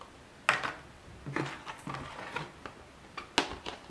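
A cardboard art-kit box being handled: a few separate soft knocks and scuffs with short pauses between them.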